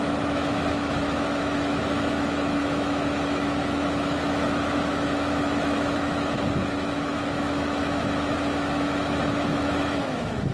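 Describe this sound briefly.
Cummins ISC 8.3-litre six-cylinder turbo diesel of a Freightliner FL80 mixer truck running at a raised steady speed with a held whine.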